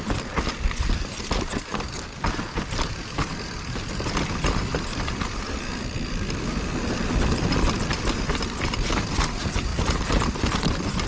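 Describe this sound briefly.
Mountain bike riding down a dirt trail: tyres rolling over dirt and the bike rattling and clattering over bumps, with wind buffeting the chest-mounted camera's microphone.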